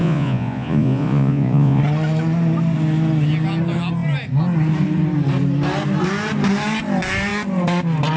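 Racing car engines being driven hard on a dirt track, their pitch rising and falling again and again as the drivers work the throttle and shift gears. A few sharp cracks come in quick succession in the second half.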